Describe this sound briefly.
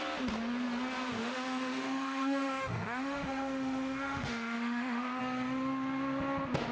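Rally cars' engines run at high revs through a hairpin, one car after another. The pitch climbs under acceleration and drops sharply at each gear change or lift for braking.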